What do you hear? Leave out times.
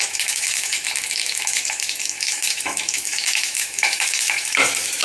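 Sliced onion sizzling and crackling in hot oil with mustard seeds as the pieces are dropped into the pan.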